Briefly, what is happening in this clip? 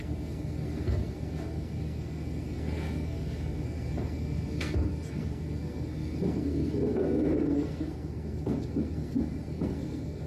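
A steady low hum or rumble, with a few sharp knocks.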